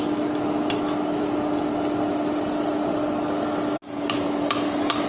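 Induction cooktop running under a pot of water, its cooling fan making a steady hum with one constant tone. The sound drops out briefly about three and a half seconds in, then the hum returns with scattered light ticks.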